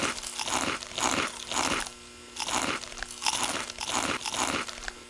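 Loud, crunchy chewing of food eaten from a bowl with a spoon, most likely cereal. It comes as a run of crunches at about two a second, with a short pause a little after one and a half seconds in.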